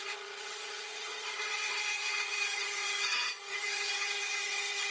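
Wood router's motor running at high speed, driving a burr cutter that grinds by hand. It gives a steady whine over a grinding hiss, which gets louder about one and a half seconds in and dips briefly about three and a half seconds in.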